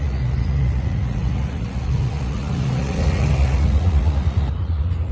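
Low rumbling outdoor ambience with a faint hiss over it, swelling a little about two and a half to three and a half seconds in.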